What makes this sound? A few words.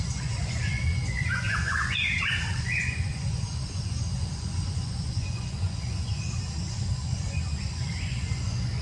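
bird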